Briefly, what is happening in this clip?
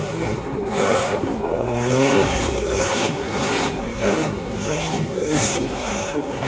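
Pickup truck engine revving hard during a smoky burnout, doing donuts with its rear tyres spinning on the asphalt. The revs climb and drop over and over, with a rough tyre screech underneath.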